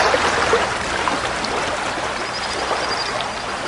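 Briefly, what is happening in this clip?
Mountain stream running: a steady rush of flowing water with gurgles, swelling and easing in strength.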